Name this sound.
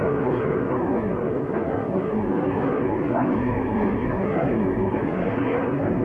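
train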